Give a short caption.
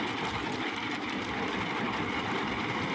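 Kobelco hydraulic excavator running while sand and gravel pour from its bucket onto a steel grid screen and into a dump truck bed, a rushing, rattling spill over the steady engine.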